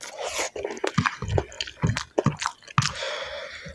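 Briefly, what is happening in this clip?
Close-miked eating sounds: chewing and mouth smacking of spicy Maggi instant noodles with corn kernels, with many sharp, irregular mouth clicks.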